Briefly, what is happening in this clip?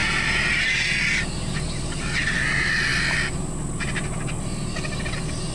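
Vultures squabbling over a carcass.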